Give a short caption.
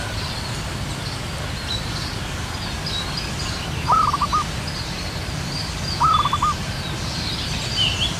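Wild birds calling.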